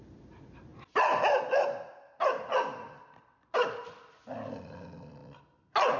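Golden retriever puppy barking, about five loud single barks with pauses between, in protest at being brushed.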